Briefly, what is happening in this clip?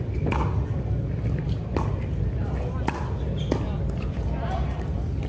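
Pickleball paddles hitting plastic balls.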